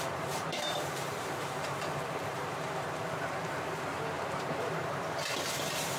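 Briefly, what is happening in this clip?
Metal ladle scraping and clanking against a wok while stir-frying noodles over a gas burner, with a steady sizzle and flame hiss underneath.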